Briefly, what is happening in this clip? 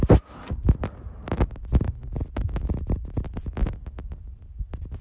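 Wind buffeting and handling noise on a hand-held phone's microphone: loud, irregular low rumbles and thumps.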